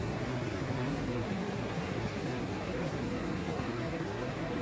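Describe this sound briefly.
Ocean surf breaking and washing up the beach on an incoming tide: a steady, unbroken rush of waves.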